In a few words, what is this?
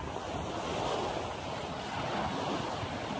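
ocean waves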